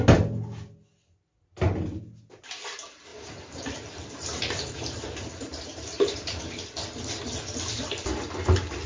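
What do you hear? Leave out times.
Water splashing.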